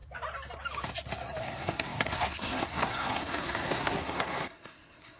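Skateboard wheels rolling over a concrete sidewalk with a bulldog riding the board, a rough rumbling noise with many small clicks and a wavering pitched sound over it. It cuts off suddenly about four and a half seconds in.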